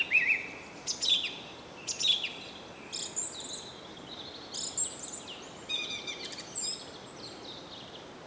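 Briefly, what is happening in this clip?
Birds singing.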